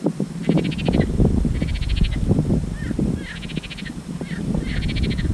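Water splashing and rustling as a small pike is landed in the shallows, with a deep rumble. A bird's rapid chattering call repeats about every second above it.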